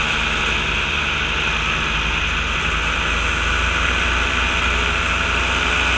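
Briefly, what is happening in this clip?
Small ultralight aircraft's engine droning steadily in cruise, mixed with heavy wind rush over the microphone from the open cockpit.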